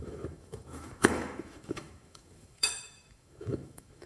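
Chef's knife cutting through a Hokkaido pumpkin and knocking on a cutting board: a few scattered knocks, the sharpest about a second in, and a brief ringing clink near the three-second mark.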